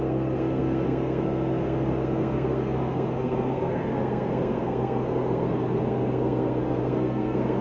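1999 BMW R1100RT's boxer-twin engine running steadily at highway speed, about 70 mph, a constant low hum under wind and road noise.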